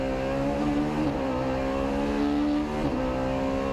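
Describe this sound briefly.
Race car engine heard from inside the cabin, revving hard at full throttle and repeatedly climbing and falling in pitch through gear changes and corners.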